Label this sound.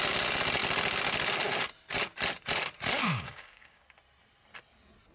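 power tool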